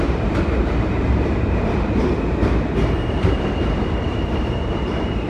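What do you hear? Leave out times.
New York City subway train running through the station.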